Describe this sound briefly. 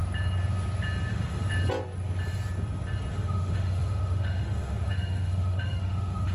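Union Pacific diesel freight locomotives running past, a heavy steady engine rumble, with a bell ringing in an even repeating pattern that grows plainer as the lead unit nears.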